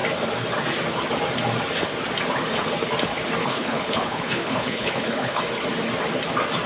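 Knife cutting tomatoes on a chopping board: faint, sharp clicks about once a second over a steady hiss.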